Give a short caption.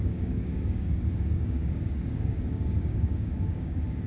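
Airbus A380 cabin noise in the climb after takeoff: a steady low rumble of the turbofan engines and airflow, heard inside the cabin beside the wing, with a faint steady whine above it.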